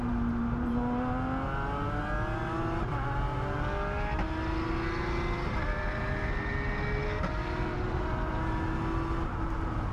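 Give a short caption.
Lotus Exige Cup race car's V6 engine heard from inside the cockpit at racing speed. Its note falls in pitch as the car slows, climbs again under acceleration, and drops and rises repeatedly through gear changes and corners.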